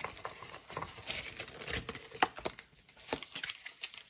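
Foil booster pack wrapper crinkling and rustling as it is handled, a scatter of sharp crackles, busiest in the first half.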